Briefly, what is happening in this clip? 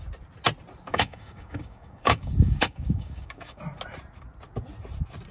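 A plastic cup holder trim panel being pressed by hand into a Mercedes GLK center console: several sharp plastic clicks as its tabs snap into place.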